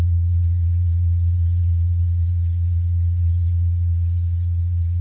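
Large bronze Korean Buddhist temple bell (beomjong) humming on after a strike: one deep, steady hum that fades only slightly, with no new strike.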